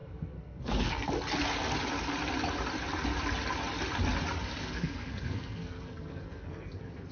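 Caroma dual-flush cistern and pan flushing. A sudden rush of water starts about half a second in, stays loud for a few seconds, then slowly tapers off as the flush ends.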